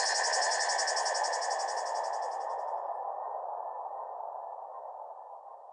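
Insects chirping in a cricket-like trill over a softer, lower hiss, all fading out. The high trill is gone about two and a half seconds in, and the rest dies away near the end.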